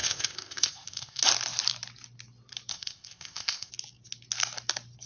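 Foil trading-card pack wrapper crinkling and tearing as it is opened by hand, in irregular crackles that bunch up about a second in.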